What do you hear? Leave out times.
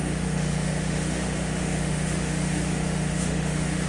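A motor running steadily at a constant speed.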